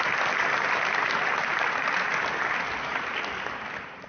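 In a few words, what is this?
audience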